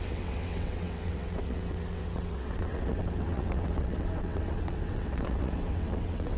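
Motorboat engine running steadily, heard from on board, with wind on the microphone. About two and a half seconds in it grows slightly louder and rougher.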